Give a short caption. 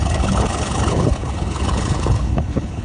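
Two Class 37 diesel locomotives with English Electric 12CSVT V12 engines running as they approach and pass beneath.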